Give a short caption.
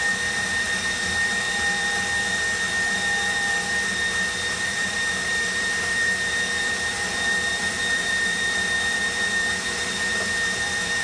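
KitchenAid bowl-lift stand mixer running at high speed, its wire whisk beating a foamy egg-and-sugar sponge-cake batter with a steady motor whine.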